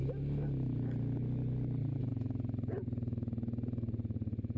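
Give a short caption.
Honda Rancher 420 ATV's single-cylinder four-stroke engine running under way.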